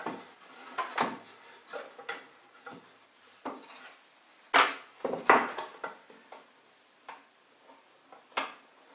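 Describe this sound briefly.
Wooden parts being handled and fitted into a plywood drawer.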